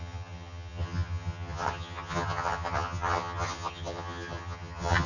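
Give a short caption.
Footsteps of a person walking.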